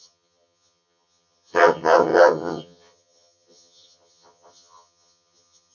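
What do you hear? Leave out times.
Puppies feeding on raw meat.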